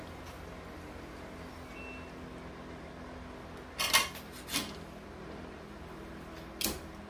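A silicone spatula stirring chicken pieces in sauce in a stainless steel skillet, with a quick cluster of sharp clacks of the utensil against the pan about four seconds in, then single knocks near five and seven seconds. A steady low hum runs underneath.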